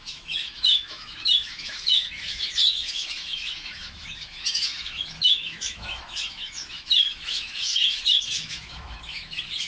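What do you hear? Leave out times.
A flock of captive finches, mostly zebra finches, calling.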